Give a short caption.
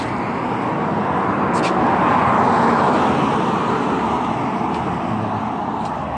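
Road traffic noise, a vehicle passing close by.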